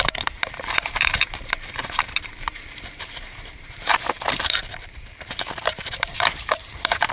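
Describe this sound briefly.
Mountain bike rolling fast over a dirt trail: a steady rumble from the tyres, broken by frequent sharp rattles and clacks from the bike as it hits bumps, some in quick clusters.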